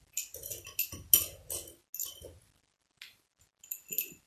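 Plastic K'nex rods and connectors clicking and clinking as they are handled, in a quick string of short rattles, then a single click and a last brief rattle near the end.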